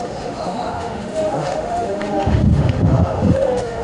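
Footsteps on a loose stony path with people's voices in the background; from a little past halfway, a run of heavy low thumps on the microphone becomes the loudest sound.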